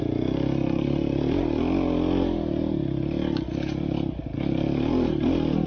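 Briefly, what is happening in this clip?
Enduro dirt bike engine running under way, its revs rising and falling with the throttle, with frequent knocks and clatter from the bike over rough ground.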